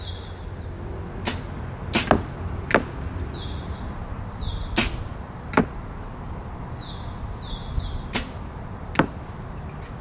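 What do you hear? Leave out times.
Sanlida Hero X10 compound bows being shot in turn: about twenty sharp snaps of the strings releasing arrows, scattered irregularly and some in quick pairs. Short, repeated falling bird chirps and a steady high insect drone run underneath.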